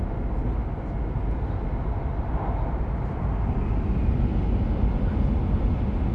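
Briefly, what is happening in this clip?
Inside the cabin of an E5 series Shinkansen running at high speed.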